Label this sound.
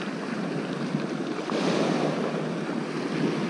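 waves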